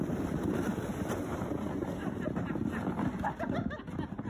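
Plastic sleds scraping and bumping over crusty snow as they slide down a slope, a rough, crunchy noise with brief voices mixed in.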